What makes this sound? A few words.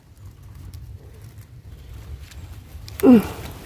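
leaves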